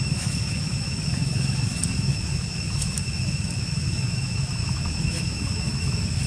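Outdoor ambience: a steady insect trill held at several high pitches over a continuous low rumble, with a few faint clicks.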